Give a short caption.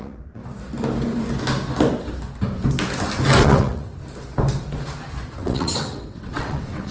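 Cardboard box being opened by hand: packing tape cut and pulled, the cardboard flaps scraping, rustling and being folded back, with several sharp knocks.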